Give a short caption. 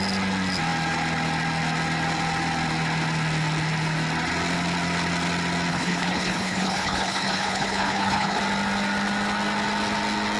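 Quad bike engine running steadily under way.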